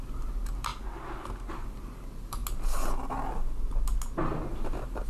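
Scattered sharp clicks from a computer mouse and keyboard being worked, some coming in quick pairs, with a brief soft rush of noise about two and a half seconds in.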